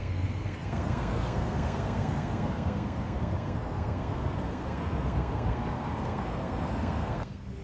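Street traffic noise: a steady rumble of passing cars. About seven seconds in it drops away to a much quieter indoor room tone.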